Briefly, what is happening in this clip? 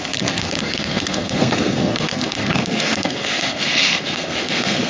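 Softwood campfire crackling, with frequent sharp pops from the burning wood.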